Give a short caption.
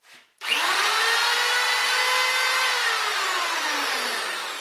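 Status PL82SP 850 W electric hand planer run with no wood.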